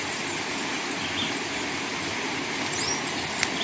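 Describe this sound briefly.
Countryside ambience.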